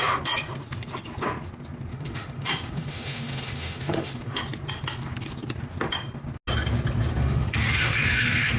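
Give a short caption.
Metal spoon beating raw eggs in a ceramic bowl: quick, irregular clinks and taps of the spoon against the bowl.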